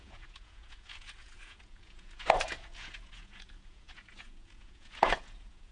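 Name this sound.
firewood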